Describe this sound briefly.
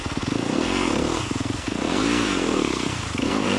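Yamaha YZ250FX dirt bike's four-stroke single-cylinder engine running on the trail, its pitch rising and falling again and again as the throttle is opened and closed.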